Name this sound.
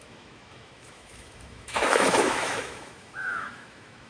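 cast net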